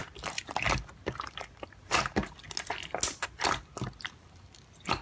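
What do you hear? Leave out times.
Slime being squeezed, pinched and stretched by hand: dense, irregular wet clicks, pops and crackles.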